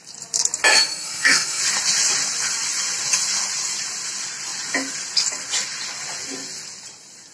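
Two appalams (papads) frying in a kadai of hot oil left on after the stove was switched off: two sharp clinks about half a second in, then a steady sizzle that slowly dies away, with a few light clinks along the way.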